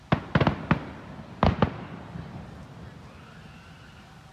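Fireworks shells bursting in the sky, heard from afar: a quick run of four bangs about half a second in, then two more a second later, each with a fading echo.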